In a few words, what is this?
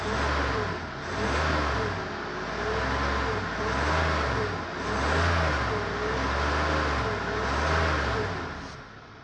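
car engine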